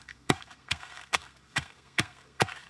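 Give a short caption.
Long wooden pestle pounding dry red chillies and coriander seeds in a stone mortar.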